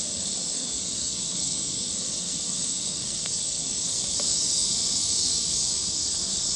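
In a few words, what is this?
insects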